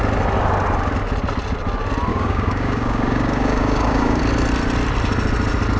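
Honda CRF300 Rally's single-cylinder engine running steadily, an even low note that cuts off abruptly at the end.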